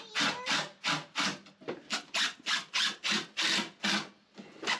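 Rhythmic scraping strokes on a wooden board, about three a second.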